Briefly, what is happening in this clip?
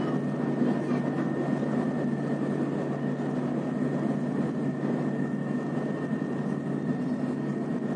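A boat's engine running steadily under way: a constant low drone with a thin steady high whine above it.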